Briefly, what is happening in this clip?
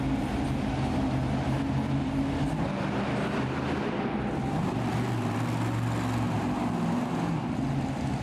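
Monster truck engine running loud in an indoor arena, its pitch rising and falling a few times as the driver works the throttle.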